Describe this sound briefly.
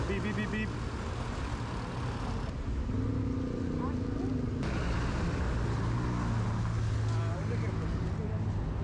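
Riding noise from a BMX bike on paved city streets: a steady low rumble of wind and tyres, with road traffic and people's voices in the background.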